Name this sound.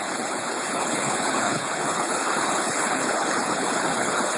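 river rapids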